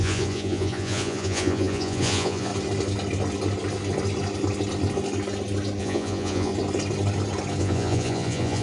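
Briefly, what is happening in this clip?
Water running steadily into the tub of a Polytron Zeromatic single-tub top-loading washing machine during a fill, with a steady electrical hum.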